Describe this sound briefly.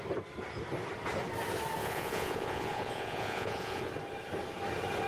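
Siemens-propulsion R160B subway train pulling into the station and braking to a stop.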